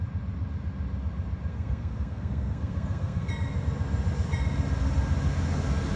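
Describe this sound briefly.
Amtrak passenger train hauled by a GE Genesis diesel locomotive pulling into a station.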